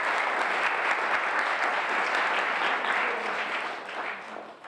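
Audience applauding: dense clapping from many hands that holds steady, then thins out and fades away over the last second or two.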